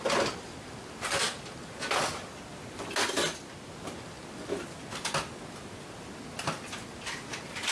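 Plastic toy foam-dart blasters being handled on a wall rack: a handful of separate short plastic clacks and scrapes, spread out, with quiet between them.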